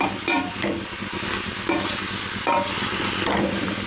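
Cut green beans sizzling as they sauté in a metal pressure cooker pot, stirred with a wooden ladle. The ladle makes several short scrapes and knocks against the pot over the steady sizzle.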